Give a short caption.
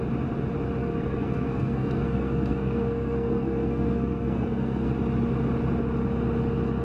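Engine of a tracked Maxxi WD3100 ride-on rotavator running steadily as the machine crawls through wet paddy mud, a dense hum with a steady high whine over it.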